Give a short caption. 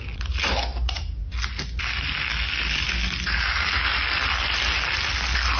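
Hands squeezing, poking and kneading slime, making a steady run of small sticky clicks and pops, some of the slime packed with beads.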